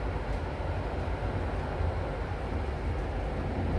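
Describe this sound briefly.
Konstal 805Na tram running along the track, heard from inside the passenger saloon: a steady, deep rumble of wheels on rails and running gear.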